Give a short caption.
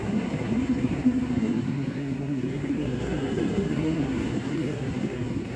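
A Polregio electric multiple unit passing close by on the near track. Its wheel-on-rail rolling noise grows louder as it approaches.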